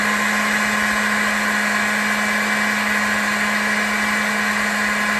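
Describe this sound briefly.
Heat gun running steadily, its fan blowing hot air with a constant hum, heating a heat-shrink wire connector until it melts.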